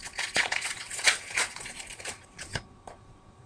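Rapid crinkling and clicking of Topps Chrome trading cards and their pack wrapper being handled close to the microphone, stopping about two and a half seconds in.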